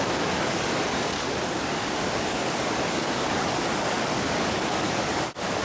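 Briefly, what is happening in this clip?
Steady rush of fast-flowing river water.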